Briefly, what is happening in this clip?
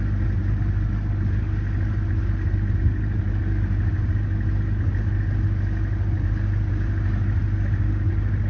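Boat motor running at a steady speed, a constant low hum with a steady hiss over it.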